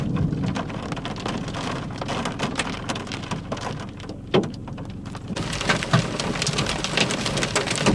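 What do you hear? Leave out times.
Rain and hail pelting a vehicle, heard from inside: a dense hiss full of sharp ticks and knocks.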